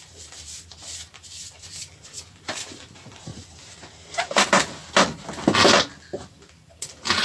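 Handling noises from wiping down a sailboat's inboard engine bay with a cloth. Faint shuffling at first, then a quick run of loud rustles and knocks about four and a half seconds in.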